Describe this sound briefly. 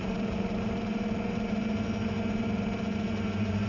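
Quadcopter's electric motors and propellers humming steadily, heard from the camera on the aircraft itself.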